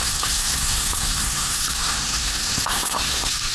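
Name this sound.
frying onions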